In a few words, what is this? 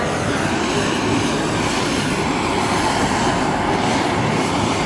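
blowtorch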